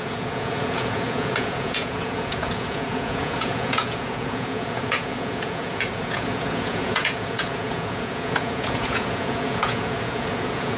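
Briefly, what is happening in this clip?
A plastic spoon knocking and scraping against a stainless steel bowl as pieces of seasoned fish are stirred.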